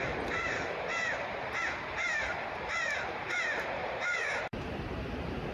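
A bird calling in a steady series of about eight calls, each sliding down in pitch, roughly two a second; the calls stop abruptly about three-quarters of the way through.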